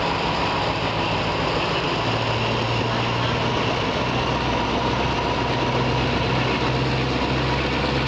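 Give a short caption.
Diesel passenger train pulling out of a station, heard from a carriage window: steady engine drone and running noise as it gathers speed.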